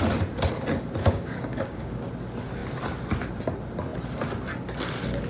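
Cardboard shipping box being handled and opened by hand: light rustling and scraping with scattered small clicks and knocks, busiest in the first second or so.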